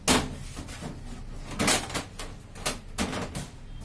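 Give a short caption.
Plastic covers and doors of a Xerox WorkCentre 7556 copier being opened and handled: scattered clicks and knocks.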